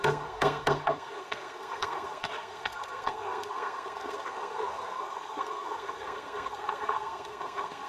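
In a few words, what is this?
hammer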